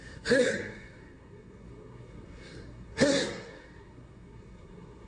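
A man's short gasping cries, twice, about two and a half seconds apart, each a sharp breathy onset with a quick rise and fall in pitch that then trails off.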